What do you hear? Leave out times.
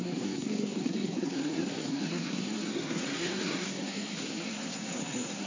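Steady low running of small motorbikes passing on the street, loud throughout, with a faint hiss above it.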